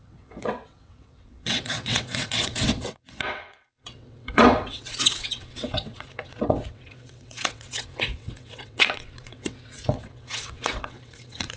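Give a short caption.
Fresh bamboo shoots being peeled and split by hand: irregular crisp tearing and snapping as the husk layers are stripped off and the tender flesh is pulled apart into strips.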